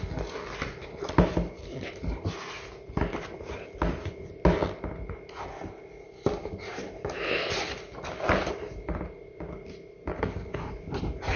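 Pages of a paper picture book being turned and handled: irregular soft paper rustles and swishes with small taps and clicks.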